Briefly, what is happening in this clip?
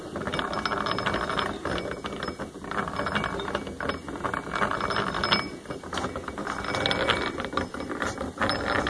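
Restored McCormick-Deering sickle blade grinder being cranked by hand: its gear train meshing with a run of small clicks and ticks while the grinding wheel spins, the sound swelling and easing as the crank turns.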